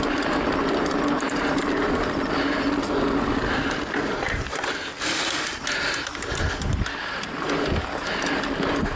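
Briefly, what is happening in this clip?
Mountain bike rolling along a dirt singletrack trail: tyres running on packed dirt and leaves with a steady hum and rattle, broken by short low thumps as the bike goes over bumps.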